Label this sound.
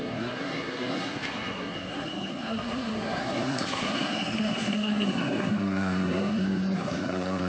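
rally car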